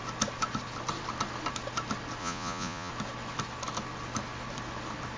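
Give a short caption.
Screwdriver tip clicking and scraping against the metal of a Rochester Monojet carburetor body as it works at the small jet in the bottom of the accelerator pump well.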